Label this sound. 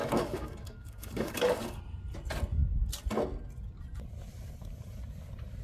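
firewood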